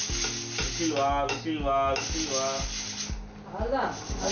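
Pressure cooker whistle weight venting steam: loud hissing for about two seconds, a pause, then a second burst of hissing near the end.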